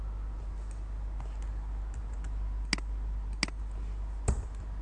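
Clicks from a computer mouse and keyboard. There are a few faint clicks, then two sharper clicks less than a second apart past the middle, and a duller knock near the end. A low steady hum runs underneath.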